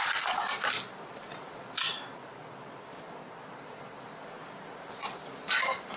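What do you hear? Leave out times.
Paper instruction and warranty leaflets rustling and crackling as they are unfolded and handled, in several short bursts with quiet gaps between.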